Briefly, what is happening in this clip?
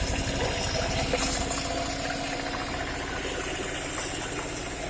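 Motorized grain mill grinding dried corn kernels into chicken feed, running steadily while the ground meal pours out of its chute.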